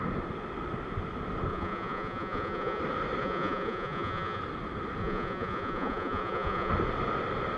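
Ocean surf surging and washing over a rock ledge: a steady rush of water.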